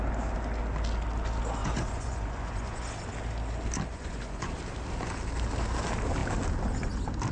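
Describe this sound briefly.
Wind buffeting the microphone over the running noise of a bicycle riding along a rough, icy road, with scattered sharp knocks and rattles as it jolts over ruts.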